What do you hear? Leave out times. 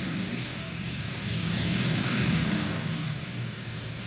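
Steady rain hiss, with a car driving past on the wet street.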